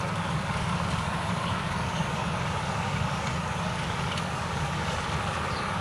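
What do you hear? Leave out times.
Combine harvester engine running with a steady drone as the machine works the paddy field.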